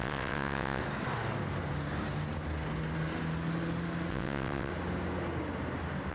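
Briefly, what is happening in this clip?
ALCo 48 class diesel-electric locomotive's engine working at low speed as it moves a train of passenger cars, its note rising and falling.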